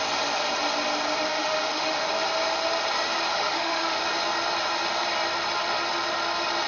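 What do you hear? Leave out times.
Zip line trolley running down a steel cable as a rider launches.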